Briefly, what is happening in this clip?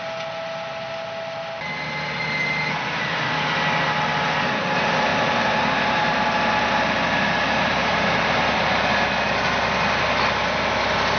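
Tracked farm tractor running steadily while pulling a row-crop planter across the field.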